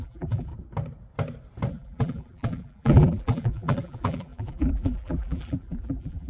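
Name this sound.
knocking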